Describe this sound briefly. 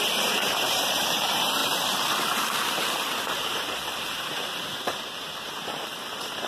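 Water rushing over rocks in a small cascade.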